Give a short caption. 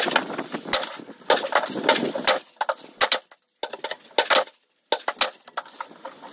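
Rifle fire at a shooting range: many sharp cracks at irregular intervals, some coming in quick runs.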